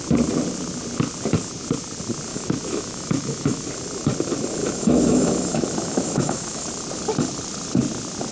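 A basketball bouncing on a paved driveway as it is dribbled: a run of sharp, irregular thuds, a few a second, with two heavier knocks, one just after the start and one about five seconds in.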